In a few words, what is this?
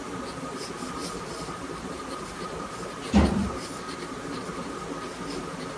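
pencil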